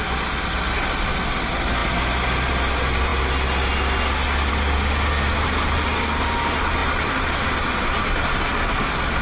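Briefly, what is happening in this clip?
Minibus engine and road noise heard from inside the cab as the vehicle gets under way and picks up speed, growing louder.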